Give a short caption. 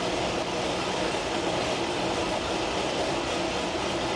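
2001 Corvette Z06's LS6 V8 running steadily through a titanium cat-back exhaust, with long-tube headers, no catalytic converters and an aftermarket cam.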